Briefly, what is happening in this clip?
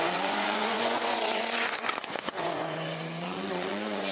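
Rally car engine at high revs as it slides past on gravel.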